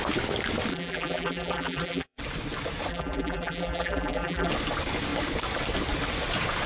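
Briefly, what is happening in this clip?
Maple sap boiling hard in a flat metal evaporator pan over a wood fire: a dense, steady bubbling and popping.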